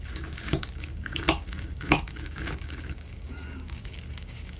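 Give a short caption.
Knife and fork cutting through a sauced hamburg steak on a plate: wet squishing with a few sharp clinks of cutlery on the plate.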